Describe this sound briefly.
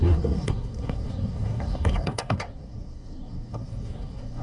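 Handling noise from work on a car's interior trim.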